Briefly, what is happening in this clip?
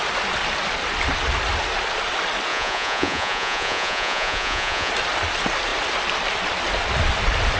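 Steady rush of a fell stream's running water.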